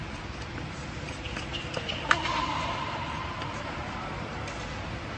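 Tennis ball struck by a racket with one sharp pop about two seconds in, followed by a steady squeal about a second and a half long, with a few fainter ball hits. Underneath runs the steady low rumble of the air-supported dome's blowers.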